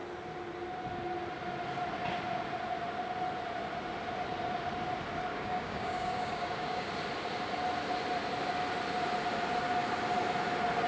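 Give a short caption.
Electric locomotive drawing in slowly, its running noise rising.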